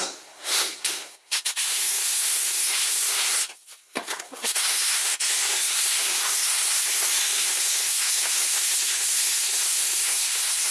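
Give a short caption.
Scattered clicks and knocks as the flexible rods of a rotary chimney cleaner are handled and joined.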